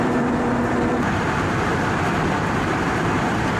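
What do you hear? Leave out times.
Airbus A320 cabin noise in cruise: a steady rush of airflow and engine noise.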